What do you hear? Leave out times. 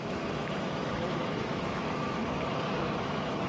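Steady hum of a motor vehicle engine running, with a few faint ticks.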